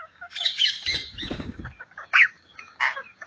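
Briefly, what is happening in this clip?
A flock of rose-ringed parakeets calling with high screeches and rapid chatter, with several bursts of wing flapping as birds take off and land.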